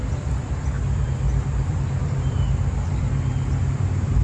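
Summer outdoor ambience: a steady high-pitched insect buzz over a low steady rumble, with a few brief bird chirps.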